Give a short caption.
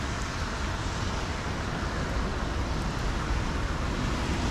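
A car driving through a flooded road.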